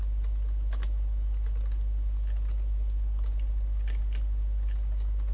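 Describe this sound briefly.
Computer keyboard being typed on, with irregular light key clicks, over a steady low hum.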